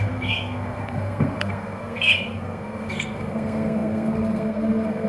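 Pet budgerigars giving short, high chirps, about six scattered through, the loudest a little before the middle, over a steady low hum.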